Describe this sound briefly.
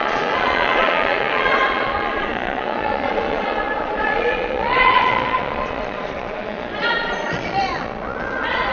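Indoor futsal play echoing in a sports hall: the ball being kicked and bouncing on the court, with short squeaks and players' calls scattered throughout.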